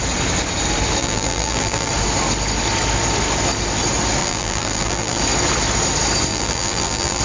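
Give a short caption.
Volkswagen Schwimmwagen Typ 166 amphibious car under way on a river: its air-cooled flat-four engine runs steadily, mixed with a constant rush of water and wind.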